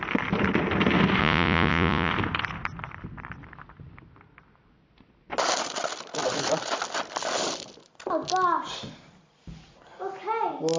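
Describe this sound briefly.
A large batch of glass marbles pouring out of a plastic tub, clattering against each other and the tub.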